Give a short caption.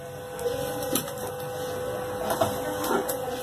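A steady hum with a faint hiss behind it, broken by a few light clicks.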